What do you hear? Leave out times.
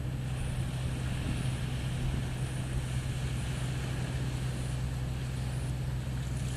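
Wind buffeting the camera microphone as a steady low rumble, over the wash of small waves breaking on a sandy shore.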